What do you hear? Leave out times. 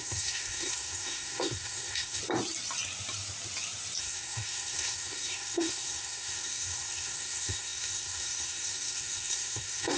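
Sliced shallots and ginger frying in oil in a steel pan, sizzling steadily, while a spatula scrapes and taps against the pan at irregular moments.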